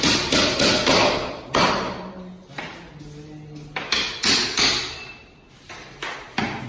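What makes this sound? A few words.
hammer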